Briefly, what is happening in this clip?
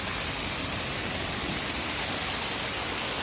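Heavy downpour and muddy floodwater rushing across a street.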